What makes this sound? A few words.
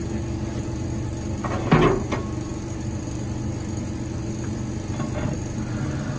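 drill engine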